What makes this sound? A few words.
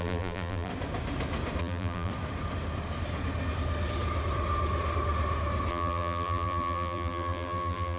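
train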